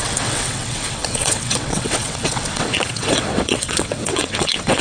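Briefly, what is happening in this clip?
Close-miked chewing of a mouthful of smoked salmon and rice, with soft crunches and wet mouth clicks.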